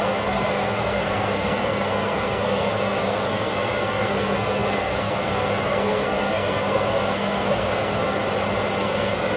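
Steady machine hum with an even rushing noise underneath, unchanging throughout.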